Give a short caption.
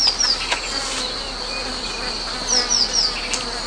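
Wild honey bees buzzing steadily around their nest in the tree, with a steady high note held throughout.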